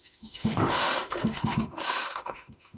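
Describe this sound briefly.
Handling noise from a small two-stroke trimmer engine being moved and turned over by hand on a workbench.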